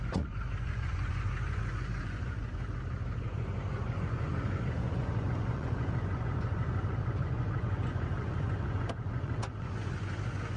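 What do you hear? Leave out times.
2004 GMC Sierra dually's 6.6-litre Duramax diesel V8 idling steadily, still cold from its glow-plug cold start.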